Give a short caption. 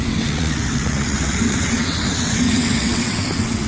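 Pop-up lawn spray sprinklers running: a steady hiss of water spray over a low, even rumble.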